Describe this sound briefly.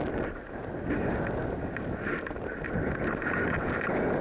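Wind rushing over the rider's camera microphone, rising steadily as a snowboard picks up speed downhill, with the board scraping and chattering over rough, tracked snow in many short clicks and scrapes.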